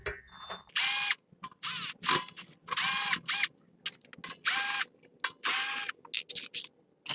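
Cordless drill-driver backing out the case screws of a UPS in a series of short whirring bursts, its pitch dipping and rising as each burst starts and stops.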